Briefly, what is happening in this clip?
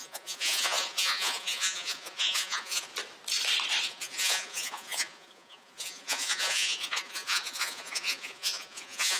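Sheet of tissue-foil origami paper crinkling and crackling as it is folded and creased by hand, in irregular bursts of rustle with sharp little crackles.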